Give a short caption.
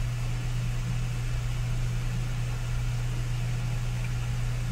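Steady low hum with a faint hiss: background room tone, with no distinct sound from the paint or canvas.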